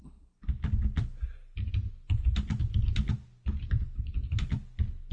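Typing on a computer keyboard: a quick run of keystrokes that starts about half a second in and goes on in bursts with short pauses.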